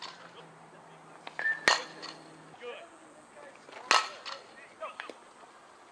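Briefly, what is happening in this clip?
Softball bat striking pitched balls in batting practice.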